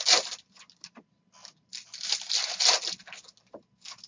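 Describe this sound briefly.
Baseball card packs being opened by hand one after another: repeated bursts of foil wrappers ripping and crinkling.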